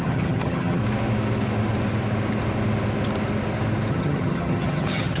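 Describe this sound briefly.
Diesel engine of a motor grader running steadily as the machine travels on a dirt road, with a few light rattles.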